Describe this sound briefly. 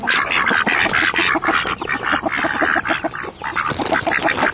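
Domestic ducks quacking and chattering rapidly at close range, excited at being fed peas.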